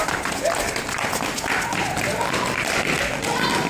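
Several children running in sandals and flip-flops on a hard marble floor: quick, irregular footstep slaps, with children's voices calling out.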